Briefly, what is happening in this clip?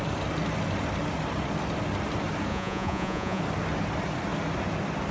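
Continuous conveyor fryer line running: a steady machine hum with a low drone and an even hiss.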